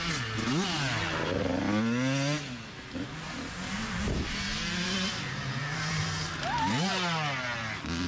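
Youth dirt bike engines revving up and easing off again and again as riders come along the trail. About six and a half seconds in, one bike passes close, its pitch climbing sharply and then falling away.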